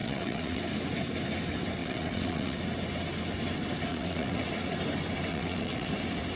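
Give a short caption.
Kubota DC-105X combine harvester's diesel engine running steadily.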